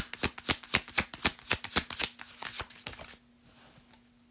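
Tarot cards being shuffled by hand: a fast run of card snaps, about five a second, that tails off and stops a little over three seconds in.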